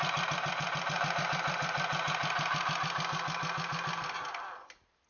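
Royal Enfield 500 Machismo's single-cylinder four-stroke engine idling with an even beat, then cut with the decompression lever and running down to a stop about four and a half seconds in. It sounds a lot better now that a spindle with an oil hole, previously fitted the wrong way round, has been corrected.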